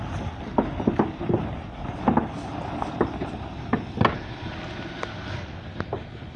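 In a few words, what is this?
bus engine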